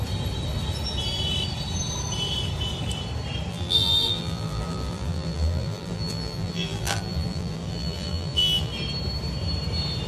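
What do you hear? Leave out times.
Key-duplicating machine: small metal clicks and clinks as keys are handled and clamped over a steady low hum.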